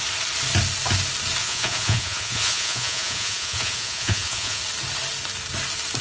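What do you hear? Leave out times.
Wooden spatula stirring and scraping chopped cluster beans around a nonstick kadai, with irregular knocks against the pan over a steady frying sizzle.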